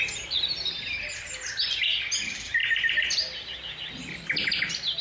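Small birds singing: a string of short high chirps and quick trills.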